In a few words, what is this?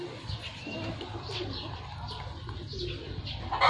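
chicken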